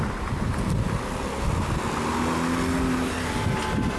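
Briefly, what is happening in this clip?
Street traffic: cars driving past.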